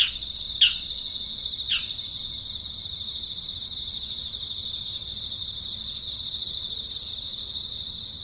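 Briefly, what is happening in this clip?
Steady high-pitched insect drone, with a bird calling over it.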